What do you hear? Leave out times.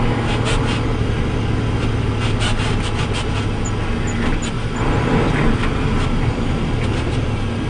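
Truck engine running steadily while driving over a snow-packed road, heard from the hood, with tyre and road noise and scattered short knocks and rattles.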